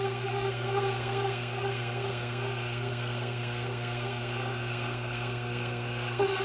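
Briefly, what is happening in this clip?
Metal lathe running with a corner rounding end mill fed slowly into the spinning part as a form tool, cutting a radius: a steady motor hum under the cut.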